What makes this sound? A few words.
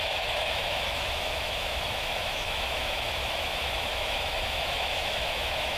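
radio static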